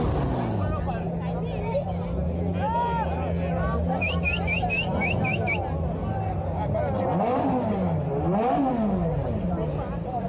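Sports car engines idling over crowd chatter, with a rev falling away at the start; near the end a Ferrari V8 is blipped twice, each rev rising sharply and dropping back.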